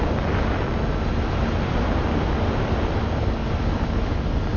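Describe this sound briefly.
Twin electric motors and propellers of a MyTwinDream FPV plane humming steadily in flight, with heavy wind rush on the onboard camera's microphone.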